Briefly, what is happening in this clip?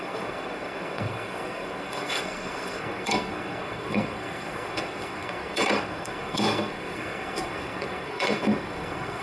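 Sparse metal clicks and clinks of a wrench and bolt hardware as a quarter-inch bolt is tightened on a tail-light antenna mount bracket.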